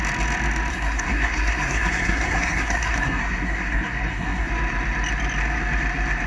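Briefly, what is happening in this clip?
Kubota 54-inch zero-turn mower running steadily while mowing, its engine and cutting deck giving a constant drone with a heavy low rumble, heard up close from the machine itself.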